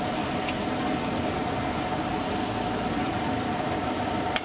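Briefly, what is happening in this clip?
Hot oil sizzling in a wide iron kadai as dough rounds deep-fry, under a steady hum.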